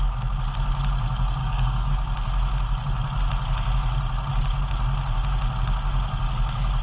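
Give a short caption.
Single-engine light aircraft's piston engine and propeller idling steadily at low power during taxi.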